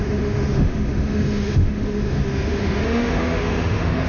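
Speedboat engine running at speed over choppy water, with a steady rush of water and wind. About three seconds in the engine's pitch steps up as the throttle is opened; two brief thumps come about one and two seconds in.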